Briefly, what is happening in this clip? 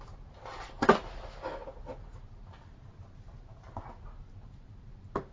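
A kitten licking lickable cat-treat paste from a small ceramic saucer: soft, irregular clicks and smacks of tongue against the dish.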